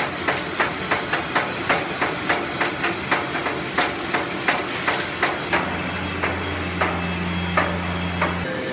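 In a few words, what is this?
forging hammer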